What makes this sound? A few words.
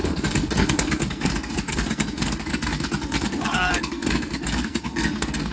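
boat engine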